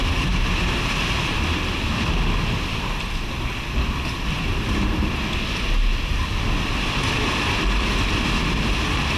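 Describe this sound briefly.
Sea water sloshing and lapping around a sea kayak and against the rock walls of a sea cave, with wind noise on the microphone. There are a few louder low rushes.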